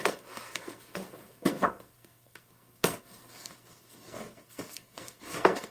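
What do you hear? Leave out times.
A box cutter slicing through packing tape and cardboard on a shipping box, with rasping scrapes and rustles of the cardboard and a few sharp knocks.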